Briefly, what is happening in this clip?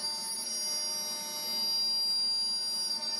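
CNC router spindle running steadily on a ShopBot PRS Alpha.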